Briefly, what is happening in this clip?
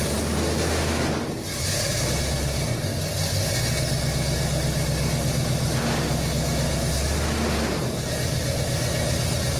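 First-generation Pontiac Firebird's engine idling with a lumpy, pulsing beat while the car creeps up onto the lift runways, easing off briefly a couple of times.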